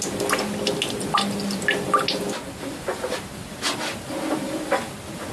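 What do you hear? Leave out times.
Water dripping and trickling from a kitchen tap into a stainless-steel sink, many small irregular drips and splashes as a kitten paws at the water in a bowl, over a faint steady hum.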